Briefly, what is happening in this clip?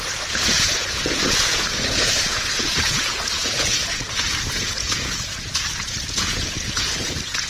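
BMC Speedfox 29 mountain bike's tyres and the rider's shoes splashing through shallow floodwater, a continuous sloshing spray.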